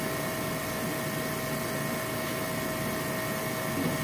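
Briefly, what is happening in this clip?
Machinery running steadily: an even, unchanging noise with a few constant tones over it.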